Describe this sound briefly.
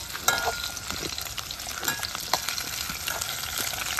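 Potato wedges frying in hot oil in a metal pot, a steady sizzle. A knife clinks and scrapes against the pot now and then as the wedges are turned.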